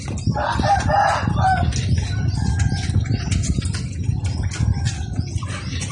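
Pigs feeding in a pen, with many scattered chewing clicks and knocks. A short animal call sounds about half a second in.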